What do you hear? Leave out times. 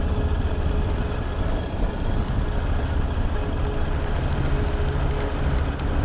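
Kawasaki VN1500 V-twin running at a steady cruise under a heavy rumble of wind on the microphone, with hiss from the tyres on the wet road.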